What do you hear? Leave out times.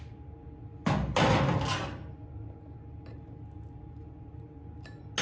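Chainsaw parts and a hand tool being handled on a workbench: a few light clicks.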